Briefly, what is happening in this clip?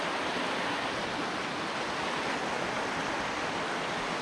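Rushing water of a small mountain-river rapid: a steady, even rush.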